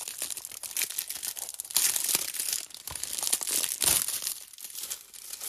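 Crinkling and rustling of a Blu-ray case's clear plastic outer sleeve and its paper cover insert as the insert is slid out, with sharp crackles and clicks. It dies away near the end.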